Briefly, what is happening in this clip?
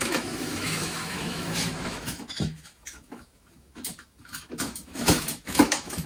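A small blade sawing at a plastic packing strap on a cardboard box.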